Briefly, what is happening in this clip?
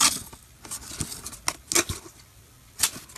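Washi tape being unrolled and pressed along a paper planner page, soft crackly rustles of tape and paper broken by a handful of sharp clicks and taps as it is handled.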